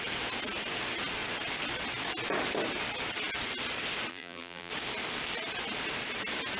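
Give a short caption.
Chicken, peppers, onions and smashed red potatoes sizzling on a hot gas flat-top griddle, a steady frying hiss.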